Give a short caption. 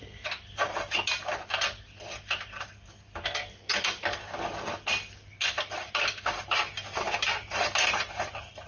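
Irregular metallic clicks and clinks of bolts and exhaust parts being handled as the exhaust is unbolted and lifted off a Briggs and Stratton 10 hp engine.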